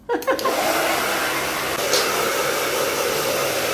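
Handheld hair dryer switching on about half a second in, then running steadily as it blows through long hair.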